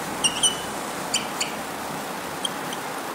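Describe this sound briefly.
Whiteboard marker squeaking against the board as it writes: short, high-pitched squeaks, about seven of them at irregular intervals, over faint room hiss.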